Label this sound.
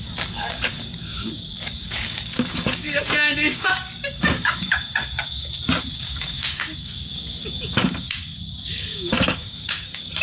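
cocoa pods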